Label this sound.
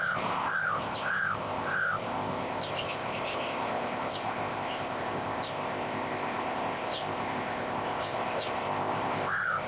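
crow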